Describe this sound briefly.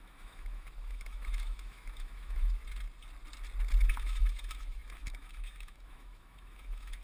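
Mountain bike ridden fast down a dirt trail: tyres rolling over dirt and the bike rattling over bumps, with short knocks. A gusty low wind rumble buffets the helmet camera's microphone throughout.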